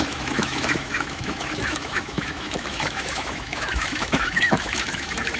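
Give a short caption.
Ducks splashing and dabbling in a small plastic pool of fresh water, with a few short animal calls.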